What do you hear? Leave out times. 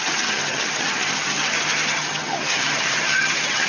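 Ground-level splash-pad fountain jets spraying and spattering onto wet pavement, a steady hiss like rain, with children's voices faint in the background.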